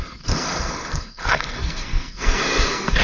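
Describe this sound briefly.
Mountain biker breathing hard.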